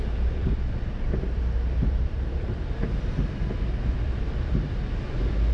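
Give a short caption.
Car driving on a rain-soaked road, heard from inside the cabin: a steady low rumble of engine and wet tyres with rain on the windscreen.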